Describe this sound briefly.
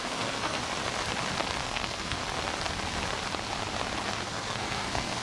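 Steady hiss of running floodwater pouring through a washed-out road embankment.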